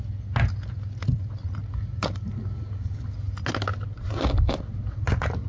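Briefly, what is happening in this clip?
Sharp, irregular knocks, about a dozen of them, are the loudest sounds.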